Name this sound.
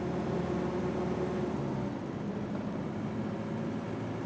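vehicle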